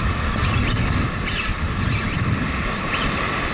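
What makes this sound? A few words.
ocean waves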